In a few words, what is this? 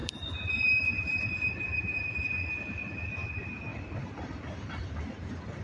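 freight train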